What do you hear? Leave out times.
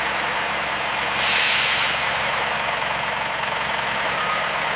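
Heavy trucks' steady engine noise with hissing air brakes.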